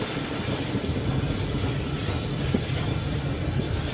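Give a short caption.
Loaded iron-ore gondola wagons rolling slowly past with a steady low rumble of wheels on rail.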